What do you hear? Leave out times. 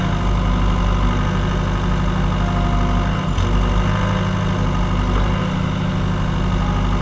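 Case CX60C mini excavator's diesel engine running steadily while its boom and bucket are worked.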